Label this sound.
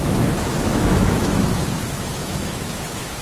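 thunderstorm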